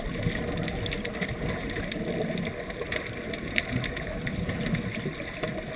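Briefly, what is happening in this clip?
Muffled water noise heard through a GoPro dive housing held underwater, a steady low rumble and slosh with scattered small clicks and knocks.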